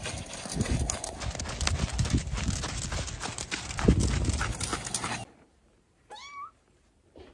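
A miniature pony's hooves falling on sand under a noisy rumble with scattered knocks for about six seconds; the sound then cuts off and a kitten gives one short meow that rises and wavers.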